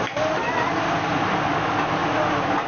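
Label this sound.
wok burner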